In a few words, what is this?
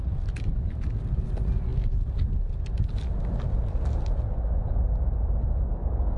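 jet engine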